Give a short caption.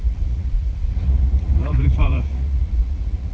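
Wind buffeting a body-worn camera's microphone, a steady low rumble.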